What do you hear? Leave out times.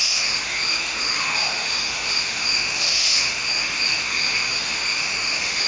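Steady high chirping of night insects throughout.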